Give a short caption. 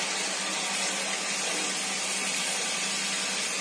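Food sizzling and frying in a steel kadhai over a gas flame, with a steady hiss.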